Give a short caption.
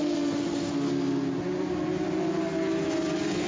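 Several racing motorcycles lapping at once, their engines going up and down in pitch with the revs and overlapping without a break.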